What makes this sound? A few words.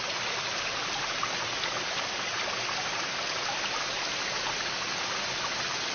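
waterfall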